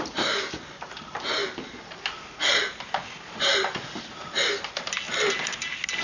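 A performer voicing the puppet's rhythmic gasping breaths, about one a second, each ending in a short falling note, as a woman coming back to life. There are a few light clicks near the end.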